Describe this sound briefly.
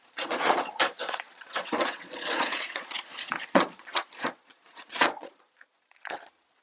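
Irregular crunching and scraping on packed snow and ice as a plastic snow shovel and boots work around a loaded sled.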